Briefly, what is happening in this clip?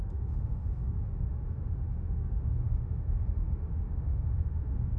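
Road and tyre noise inside the cabin of a Tesla Model Y at speed: a steady low rumble with no engine note, as the car is electric.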